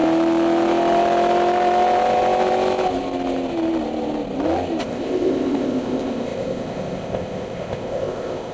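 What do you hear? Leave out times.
A 1964 Ford Mustang race car's 289 Windsor V8 heard from inside the cabin, pulling hard with its pitch climbing and dropping sharply at upshifts.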